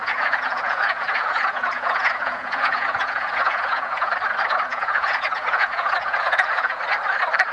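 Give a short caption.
Dense chorus of many male wood frogs calling together, a continuous mass of overlapping short calls with no pause: the breeding chorus that males give in early spring to draw females to the pond.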